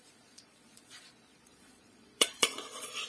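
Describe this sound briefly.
Metal cookware clanking as an aluminium pot is handled.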